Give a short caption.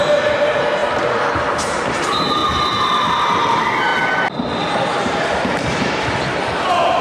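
Indoor hockey game in an echoing sports hall: voices calling out over repeated knocks of sticks on the ball.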